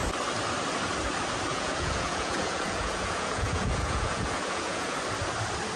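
Steady, even hiss of room noise, with a few soft low bumps about four seconds in.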